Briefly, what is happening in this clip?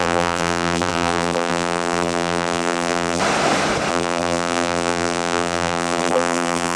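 Surf breaking on a river-mouth bar.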